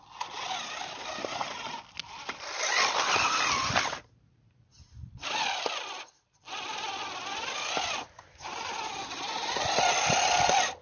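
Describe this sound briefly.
Homemade RC car's electric motor and open gear drive whining in repeated throttle bursts of varying length, starting and cutting off again and again as the car crawls over loose dirt and stones.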